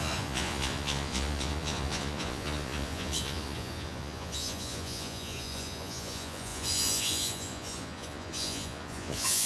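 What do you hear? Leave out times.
A long autorack freight train rolling past at a steady speed, its wheels rumbling and clicking over the rail joints. A high metal-on-metal wheel squeal comes and goes several times as the cars pass.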